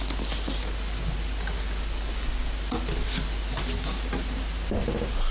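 Room tone with a steady low hum and scattered faint clicks and knocks; the sharpest knocks come about two and a half seconds in and about four and a half seconds in.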